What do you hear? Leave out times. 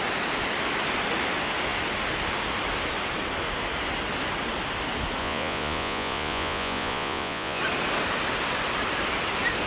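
Waves washing onto the beach: a steady, unbroken surf noise, with a few faint clicks.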